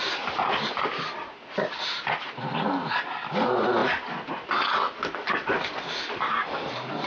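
Dog growling in play in irregular bursts, with short rising-and-falling growls about three and four seconds in.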